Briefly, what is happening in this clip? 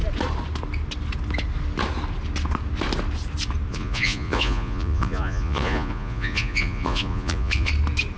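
Tennis rally on a hard court.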